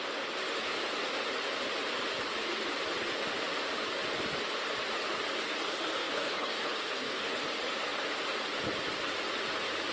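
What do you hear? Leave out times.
Steady rushing background noise, even and unchanging.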